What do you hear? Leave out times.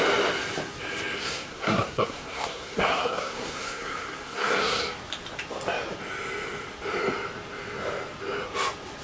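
Men breathing hard and sniffing, one blowing his nose into a tissue, in reaction to the burn of a 7.1-million-Scoville chilli-extract sauce. The breaths come in a string of separate gusts.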